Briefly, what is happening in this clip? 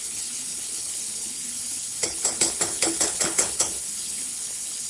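Chopped onions sizzling in hot mustard oil in a kadhai as they fry toward golden brown, with a metal ladle stirring and scraping the pan.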